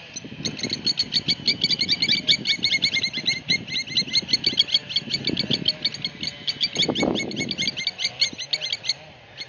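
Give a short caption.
Kiewiets (lapwings) calling in alarm.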